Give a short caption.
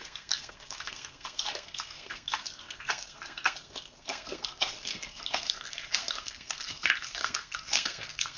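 German Shepherd mix chewing raw monkfish, an irregular, continuous run of wet smacking and chewing clicks.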